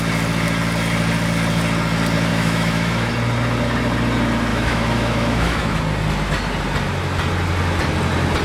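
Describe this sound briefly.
Miller Big 40 welder-generator's Continental gasoline engine idling steadily.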